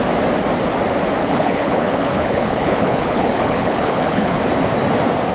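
Fast river current rushing through white-water rapids over rocks: a steady, even rushing noise.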